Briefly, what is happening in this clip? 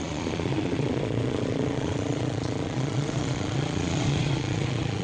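Car and motorcycle engines climbing a steep dirt road.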